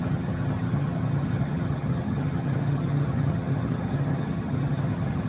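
Chicken karahi frying over high heat in a nonstick wok while a wooden spatula stirs it, giving a soft, even frying noise. A steady low hum runs under it throughout.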